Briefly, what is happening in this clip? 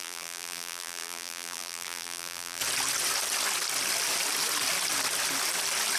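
Steady rushing of a flowing stream.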